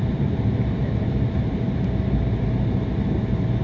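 Embraer 175 jet's turbofan engines running, heard inside the cabin next to the wing engine: a steady low rumble with a steady hum over it as the airliner moves along the runway.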